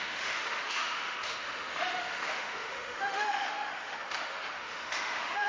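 Ice hockey play in a rink: sharp clacks of sticks and puck over a steady wash of skates on ice. Spectators shout about three seconds in and again near the end.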